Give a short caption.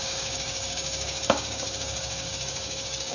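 Turmeric and whole spices in hot oil in an aluminium pot, sizzling and hissing after water is added to stop the masala burning. The hiss slowly dies down, with a few light clinks of a metal slotted spoon against the pot.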